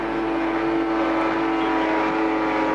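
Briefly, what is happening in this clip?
Outboard motor of a race boat running flat out as the boat planes past at speed: a loud, steady, high engine drone.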